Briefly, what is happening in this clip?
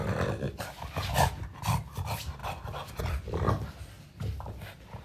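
French Bulldog grunting and snorting in short, irregular bursts at close range while licking and nuzzling a man's face.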